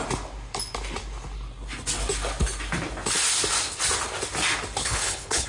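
Scattered light clicks and knocks at an irregular pace, with a short, louder rustling burst about three seconds in.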